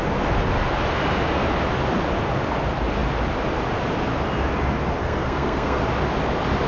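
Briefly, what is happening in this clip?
Rushing rapids water churning steadily around a river rapids raft boat, with wind noise on the microphone.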